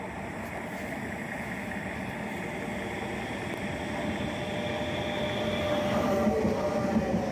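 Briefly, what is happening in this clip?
Renfe Alvia passenger train running past close along a station platform.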